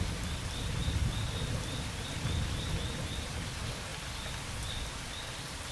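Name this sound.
thunderstorm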